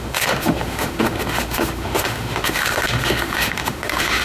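Plastic bag of starch powder crinkling and rustling as it is handled, in many quick, irregular crackles.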